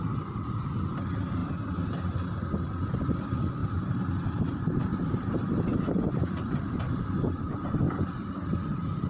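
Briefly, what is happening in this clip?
Hydraulic crawler excavators working, their diesel engines running steadily under load with a steady high whine over the low drone.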